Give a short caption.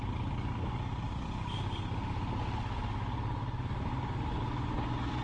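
A motor vehicle running steadily on the move: engine and road noise with a constant hum.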